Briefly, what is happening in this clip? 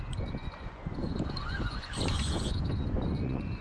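Wind buffeting a body-worn camera's microphone.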